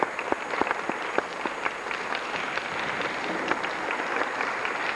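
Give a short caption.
Audience applauding.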